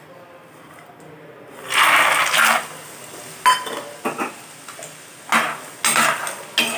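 Raw peanuts tipped into hot oil in a kadai about two seconds in, setting off a loud burst of sizzling that settles into steady deep-frying. A few sharp metal clinks follow as a steel ladle stirs them against the pan.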